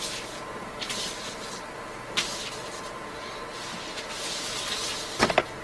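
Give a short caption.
Rag wiping paint stripper onto a spray-painted wooden rifle stock laid on newspaper.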